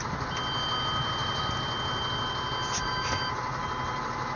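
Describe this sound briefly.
Wheel loader heard from inside its cab.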